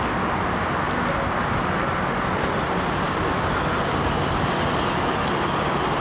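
Steady vehicle and road-traffic rumble, continuous and even, with a couple of faint clicks.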